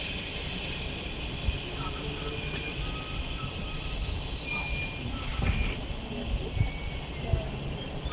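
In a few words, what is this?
train air brakes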